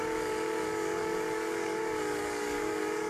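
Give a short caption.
FPV quadcopter's electric motors and propellers whining steadily, heard close up from a camera on the drone.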